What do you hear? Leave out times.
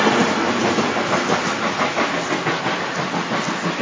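Steam-hauled passenger train receding after its last coach has passed.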